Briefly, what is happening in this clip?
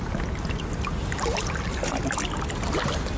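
Kayak paddle strokes splashing and dripping in calm river water, irregular and close.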